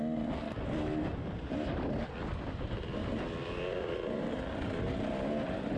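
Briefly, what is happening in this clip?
Two-stroke Husqvarna dirt bike engine being ridden hard. It revs up and drops off again many times as the throttle opens and closes and the gears change.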